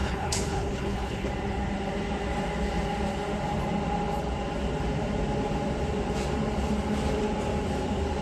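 A Namma Metro train heard from inside the car: a steady rumble with several steady humming tones from the train's running equipment. A brief sharp click comes about half a second in.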